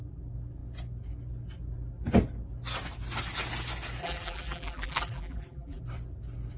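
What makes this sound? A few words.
plastic bag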